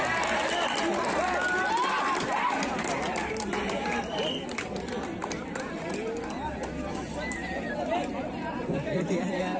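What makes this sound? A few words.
crowd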